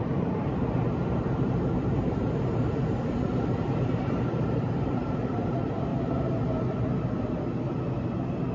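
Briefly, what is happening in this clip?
Taiwan Railways EMU800 electric train arriving at an underground platform and braking to a stop.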